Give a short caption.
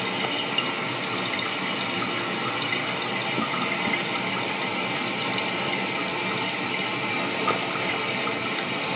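Toilet tank refilling through a newly installed fill valve: a steady hiss of water rushing through the valve, with the refill hose spraying into the overflow tube.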